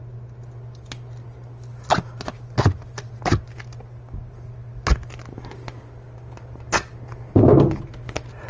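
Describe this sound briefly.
Duct tape being pulled off the roll and torn in short rips, with taps and crinkles as it is pressed over insulation batting. The sounds come in scattered, separate bursts.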